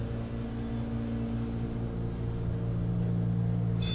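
Steady low hum inside a moving Otis Gen2 traction elevator car on its way up, with a faint higher tone running alongside that fades out a little past halfway.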